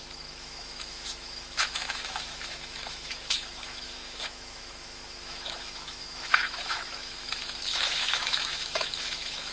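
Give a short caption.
African elephants drinking at a waterhole: water splashing, trickling and dripping as trunks draw it up and let it run out.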